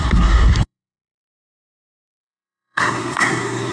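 Rain noise and pattering on a wet outdoor court that cut off abruptly, followed by about two seconds of dead silence. Then a quieter steady low hum comes in, with one sharp knock about three and a half seconds in.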